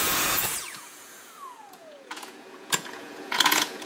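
DeWalt miter saw motor running for under a second at the start, then coasting down with a falling whine once the trigger is released. A few light clicks and taps follow as the small cut-off pieces are handled.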